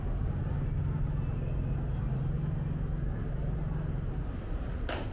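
Market background noise: a steady low rumble with a low hum for a few seconds, and one sharp click near the end.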